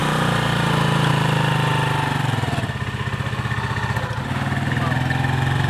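Small single-cylinder motorcycle engine of a tricycle (motorcycle with sidecar) running at low speed as it is driven past. It fades a little as it moves away and grows louder again near the end as it comes back around.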